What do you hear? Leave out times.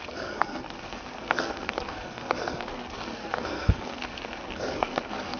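Mountain bike rolling fast down a gravel trail: a steady crunch and rattle of tyres on loose gravel, with frequent small clicks and knocks and a few sharper thumps as the bike hits bumps.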